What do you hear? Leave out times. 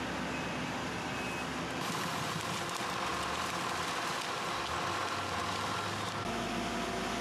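Heavy farm equipment engines running during a winch recovery of a stuck tractor, with abrupt changes from one shot to the next. In the latter half a steady low engine drone dominates, with a couple of brief rising-and-falling tones.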